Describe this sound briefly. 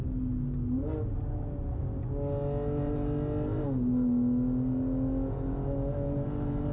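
BMW G80 M3's twin-turbo straight-six heard from inside the cabin under hard track driving, holding high revs with several brief dips and jumps in pitch at gear changes, over steady road and wind noise.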